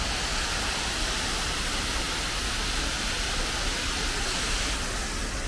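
Water pouring down a waterfall: a steady, even rushing hiss, slightly softer in the last second.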